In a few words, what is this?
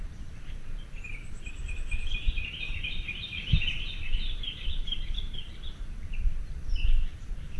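birds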